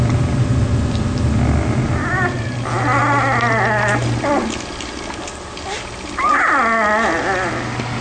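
Newborn puppies whimpering: wavering, high-pitched cries in three short bouts, the last and loudest near the end, over a steady low hum.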